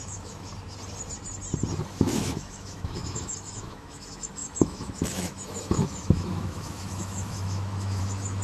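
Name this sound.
beetle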